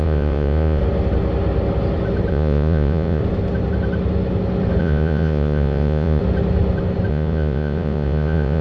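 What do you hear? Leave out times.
City bus driving, heard from inside the passenger cabin: a steady low engine and road rumble with a constant hum.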